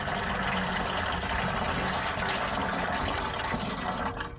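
Water running from a rain barrel's spigot into a bucket, a steady splashing fill that stops a little after four seconds in.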